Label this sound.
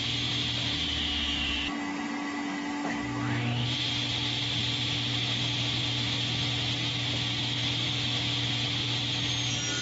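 table saw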